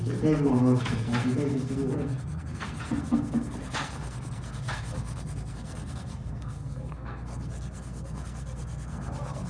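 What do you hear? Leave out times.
Coloured pencil shading back and forth on paper, a soft, steady scratchy rubbing.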